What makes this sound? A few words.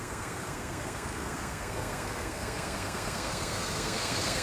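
waterfall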